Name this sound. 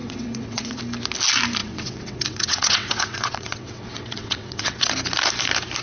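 wax pack wrapper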